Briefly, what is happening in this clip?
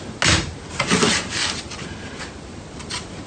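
Utility knife scoring thin 1.6 mm aeroply (birch aircraft plywood) along a steel rule: a series of short, light scraping strokes at irregular intervals, with a few small clicks of blade on rule. These are several light passes to cut through the sheet.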